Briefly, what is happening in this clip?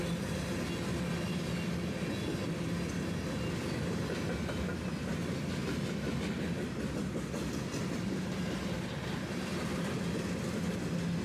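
Freight train of covered hopper cars, a CN sand train, rolling past at steady speed: an even rumble with wheels clicking over rail joints throughout.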